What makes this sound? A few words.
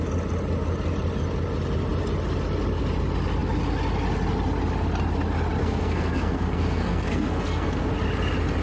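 freight train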